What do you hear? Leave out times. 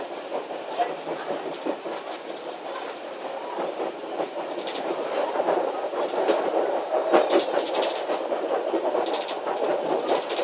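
Steady running noise inside the cab of an ADL class diesel multiple unit moving along the line.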